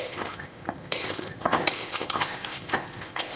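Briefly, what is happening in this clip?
Hand wrench working a bearing bolt loose on the steel frame of a snowblower's track drive: a steady run of rapid metallic clicks and clinks.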